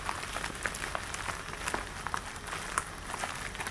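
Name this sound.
latex gloves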